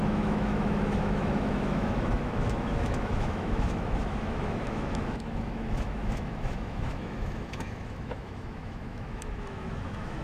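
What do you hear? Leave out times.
Bus engine and road noise heard from inside the cabin while driving, a steady drone.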